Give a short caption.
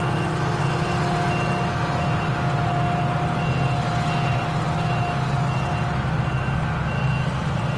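Claas Jaguar 970 forage harvester with its MAN V8 engine running steadily under load while chopping sorghum, with a tractor pulling the trailer alongside.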